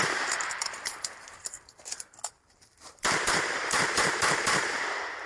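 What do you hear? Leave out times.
Smith & Wesson 929 9mm revolver firing in quick strings of several shots, with short pauses between strings; each shot is sharp and loud and rings out after it.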